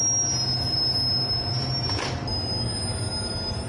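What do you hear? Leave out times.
Veneer roller dryer running: a steady low hum with high metallic squeals and a few sharp clicks.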